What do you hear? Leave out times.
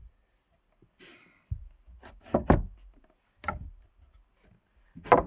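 Wooden boards knocking and thudding on a plank deck as they are laid out and fitted into a wall frame.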